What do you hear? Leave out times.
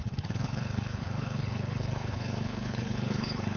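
Riding lawn mower's engine running with a rapid low chugging.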